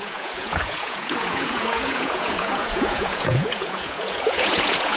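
Shallow stream water rushing and rippling past a bamboo raft, with three short thuds spread through it.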